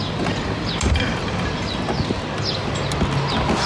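A door thudding shut once, about a second in, with faint chirps and small clicks around it.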